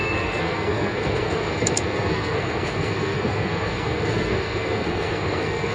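Indian Railways passenger coach running steadily on the track, a continuous rumble heard from inside the coach by the washbasin. A sharp click with a short ringing tone comes right at the start, and a couple of fainter clicks follow about one and a half seconds in.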